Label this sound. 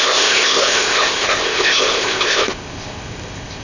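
sizzling sauce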